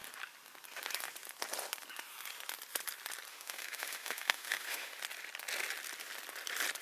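A bag crinkling and rustling as it is handled, with scattered small clicks and crackles.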